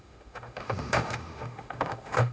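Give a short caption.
Scattered small clicks and light knocks of hands working inside an opened Dell Inspiron 2200 laptop, as its connectors are unplugged and the copper heat-pipe heatsink is lifted off the CPU.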